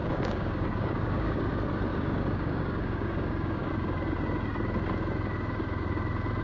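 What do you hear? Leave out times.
Triumph Bonneville T100's 865 cc parallel-twin engine running as the bike rides along.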